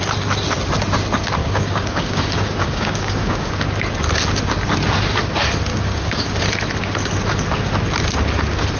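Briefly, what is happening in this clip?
Rabbit chewing fresh parsley and leafy greens: a faint, rapid run of small crunching clicks over a low steady hum.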